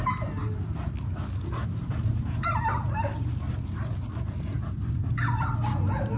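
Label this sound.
dog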